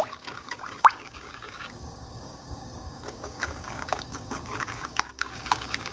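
A spoon stirring a thin soy-sauce seasoning in a glass bowl: liquid swishing and splashing, with irregular sharp taps of the spoon on the glass, the loudest a single ringing clink about half a second in.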